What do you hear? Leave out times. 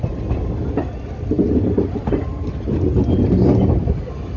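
Passenger train coach rolling slowly over points and crossings: a steady low rumble with irregular clacks as the wheels cross rail joints, as the train changes tracks on its approach into the station.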